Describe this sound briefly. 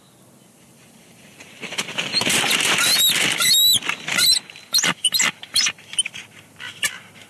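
Pair of bald eagles calling back and forth at the nest in runs of rapid, high, stuttering chatter.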